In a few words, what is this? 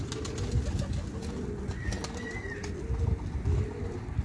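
pigeon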